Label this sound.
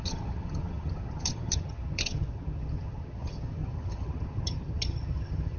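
clicks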